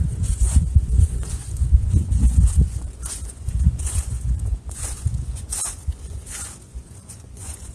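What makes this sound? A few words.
footsteps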